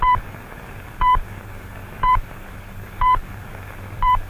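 Radio time-signal pips: short, identical beeps evenly one second apart, five of them here, the hourly time signal marking six o'clock.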